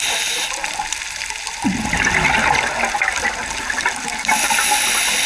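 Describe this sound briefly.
Scuba diver breathing through a regulator.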